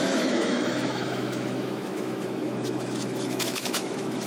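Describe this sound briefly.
Engine running steadily.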